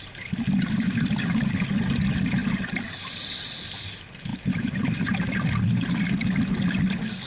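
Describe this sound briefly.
A scuba diver breathing through a regulator underwater, about seven breaths.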